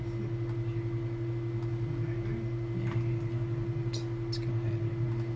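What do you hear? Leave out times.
Steady electrical hum from the recording setup, a low drone with a higher steady tone over it, and scattered light clicks of a computer mouse.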